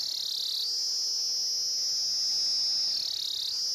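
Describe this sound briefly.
Cicada singing.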